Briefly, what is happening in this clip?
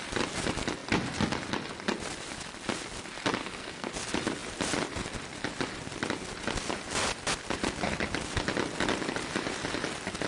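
Fireworks display: a dense, unbroken barrage of aerial shells and fountains going off, with rapid overlapping bangs and crackling throughout.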